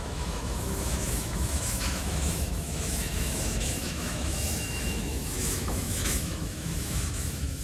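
Blackboard duster wiping chalk off a chalkboard in repeated rubbing strokes, about one a second.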